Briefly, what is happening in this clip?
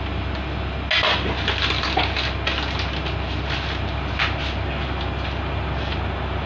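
A spatula knocking and clinking against a mixing bowl as frosting is scraped into a piping bag.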